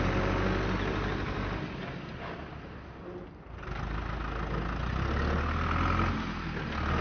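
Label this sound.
siren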